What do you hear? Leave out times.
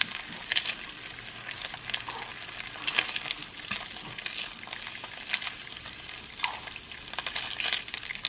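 Turkey bacon strips frying in oil in a nonstick pan, sizzling steadily with many small crackling pops.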